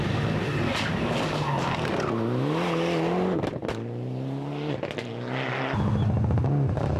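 Mitsubishi Lancer Evolution rally car's turbocharged four-cylinder engine at full throttle on a stage, the revs climbing, dropping sharply about three and a half seconds in at a gear change or lift, then climbing again.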